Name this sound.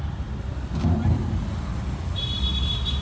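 traffic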